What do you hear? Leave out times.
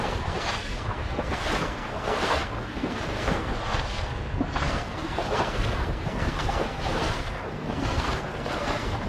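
Lake water sloshing and splashing around a person wading out through the shallows.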